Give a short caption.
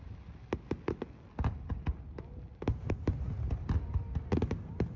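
Aerial fireworks shells bursting overhead.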